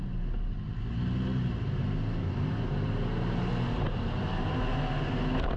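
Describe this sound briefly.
Demolition derby car's engine heard from inside the cab, its pitch rising and falling as it revs up and down.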